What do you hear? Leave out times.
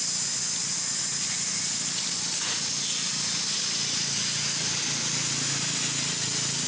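Outdoor ambience dominated by a steady high-pitched drone of insects over a low steady hum.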